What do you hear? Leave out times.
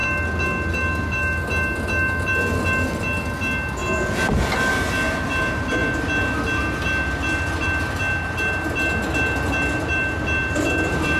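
Freight train of loaded flatcars rolling steadily through a grade crossing: a continuous rumble and rattle of steel wheels on rail, with the crossing's warning bell ringing steadily.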